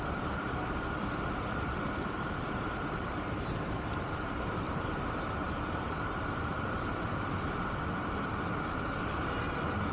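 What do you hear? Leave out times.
Steady city street traffic and road noise picked up by a camera mounted on a car's roof.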